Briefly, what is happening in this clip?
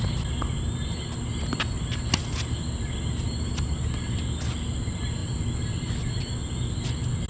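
Tennis ball struck back and forth with racquets in a rally.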